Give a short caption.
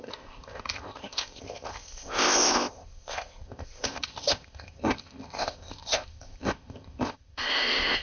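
A person eating close to the microphone: biting and chewing spicy pork curry and rice, with many short wet mouth clicks and smacks.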